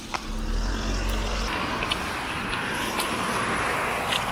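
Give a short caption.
A motor vehicle passing on the road.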